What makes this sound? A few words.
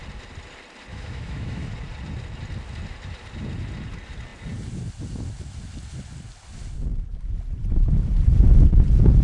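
wind, outboard motor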